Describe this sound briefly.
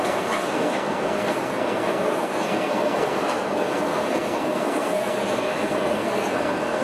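Long train of loaded tank cars rolling past close by, wheels clacking over the rail joints.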